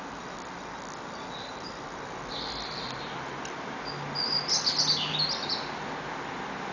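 Small birds chirping over a steady background hiss: a brief chirp about two and a half seconds in, then a quick run of louder chirps around four and a half seconds in.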